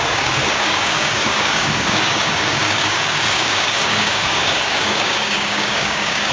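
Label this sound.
model train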